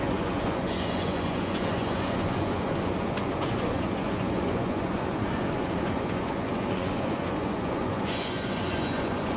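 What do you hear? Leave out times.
Intermodal freight train rolling past close by: a steady rumble and clatter of steel wheels on rail.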